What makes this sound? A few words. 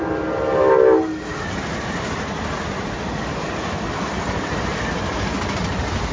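passenger train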